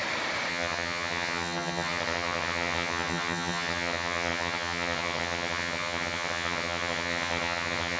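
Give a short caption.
Steady rush of the Hraunfossar cascades, many small falls spilling from a lava field into the river, with a few low buffets of wind on the microphone.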